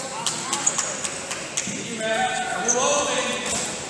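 Indistinct voices calling out in a large, echoing hall, loudest a couple of seconds in, over scattered sharp knocks and a few short high squeaks from the wrestling mat area.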